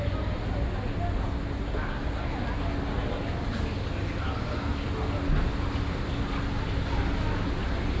No., Lane, Zhōngzhèng Road, Xindian District - Soundwalk
The market is being closed down, Zoom H4n+ Soundman OKM II